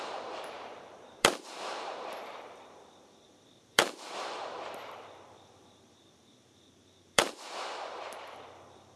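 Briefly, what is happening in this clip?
A Beretta M1951 9mm pistol fires cast-bullet reloads. There is one shot.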